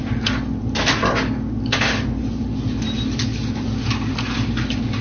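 Soft clicks and light knocks of food containers and utensils being handled while eating, over a steady low hum.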